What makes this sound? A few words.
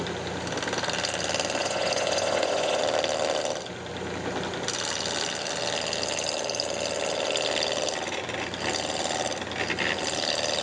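wood lathe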